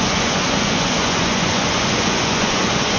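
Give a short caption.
Heavy rain in a sudden downpour, a loud, even hiss.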